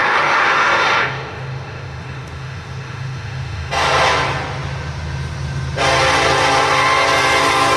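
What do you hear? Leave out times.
Horn of a Union Pacific SD70AH diesel locomotive leading an approaching freight train, sounding for a grade crossing.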